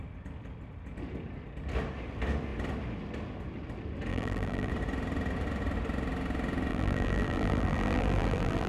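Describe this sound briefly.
Freshly rebuilt two-stroke paramotor engine and propeller running on its first ground test.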